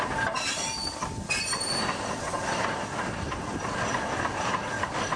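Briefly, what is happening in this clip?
Ruston steam excavator at work: its steam engine and winch gearing run with steady mechanical noise and high, steady whining tones.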